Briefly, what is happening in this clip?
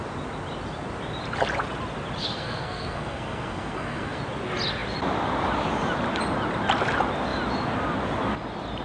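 Otters splashing and swimming in shallow lake water among floating twigs, over a steady wash of water.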